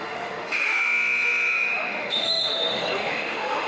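Gymnasium scoreboard buzzer sounding once for about a second and a half, starting under a second in, the signal that ends a timeout; a shorter, higher tone follows. Crowd chatter underneath.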